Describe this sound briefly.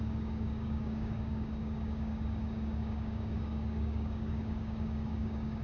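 A steady machine hum from the robotic welding station.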